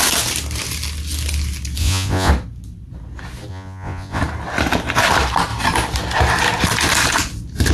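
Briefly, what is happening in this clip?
Plastic shrink-wrap and foil trading-card pack wrappers crinkling and tearing as a card box is unwrapped and a pack is ripped open, with a few light knocks.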